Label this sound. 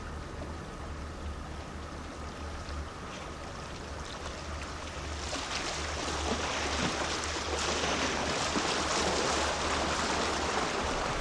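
ship wash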